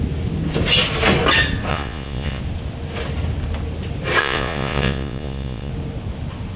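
Sheet-metal clanks and scrapes as the blower assembly is worked loose inside a rooftop HVAC unit's blower compartment: a cluster about half a second in, a louder clank near the middle and a few lighter knocks after, over a steady low rumble.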